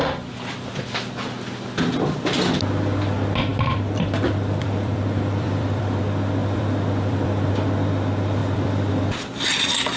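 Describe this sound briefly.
Hands handling a baked tart in its fluted metal tart tin, with a wire rack, on a wooden board.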